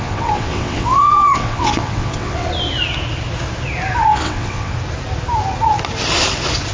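Infant macaque calling: one loud, arched, tonal coo about a second in, with short, quieter peeps on and off through the rest.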